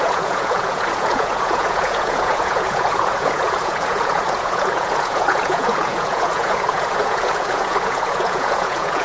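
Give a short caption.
River water flowing, a steady, even wash of water noise.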